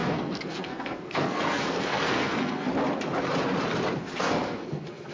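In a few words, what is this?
truck engine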